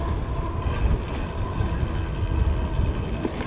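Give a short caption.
A Cube Cross Race Pro gravel bike rolling along paved paths.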